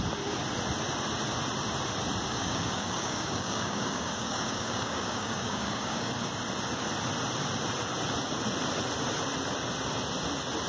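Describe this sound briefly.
Waterfall spilling down a rock face and splashing into a shallow pool at its base: a steady, unbroken rushing hiss.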